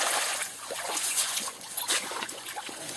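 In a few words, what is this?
water splashing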